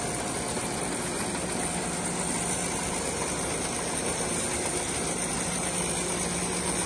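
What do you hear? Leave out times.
Tracked rice combine harvester running steadily while harvesting: a constant engine drone over the even noise of its cutting and threshing machinery.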